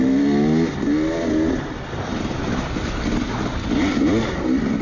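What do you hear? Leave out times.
Dirt bike engine, heard close from onboard, revving up and down with the throttle as it is ridden over uneven trail. The pitch rises and falls constantly.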